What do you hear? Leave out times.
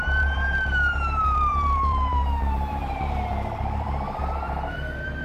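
Several emergency-vehicle sirens wailing at once, their slow rising and falling glides overlapping. A two-tone hi-lo siren cuts in now and then. All of it sits over a steady low engine rumble.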